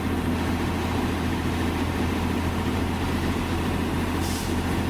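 Large diesel engine idling steadily, a low, even drone with no change in speed.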